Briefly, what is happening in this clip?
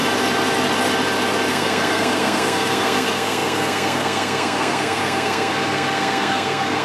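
Metal lathe running while a twist drill in the tailstock bores into a spinning bar of hex steel: a steady machine hum under the grinding noise of the cut.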